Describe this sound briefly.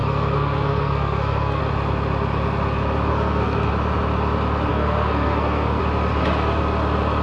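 Engine of a moving road vehicle running steadily with a low drone, heard on board.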